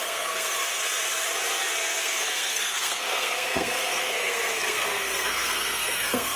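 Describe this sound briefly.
Handheld circular saw running under load, cutting through a wooden board with a steady whine.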